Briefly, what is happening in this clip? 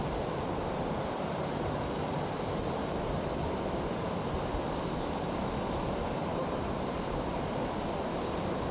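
Steady rush of creek water flowing, even and unbroken.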